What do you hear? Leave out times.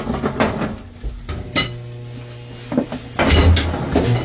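Metal baking trays clanking and being slid into a stainless deck oven.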